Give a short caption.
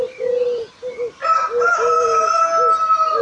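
Birds singing.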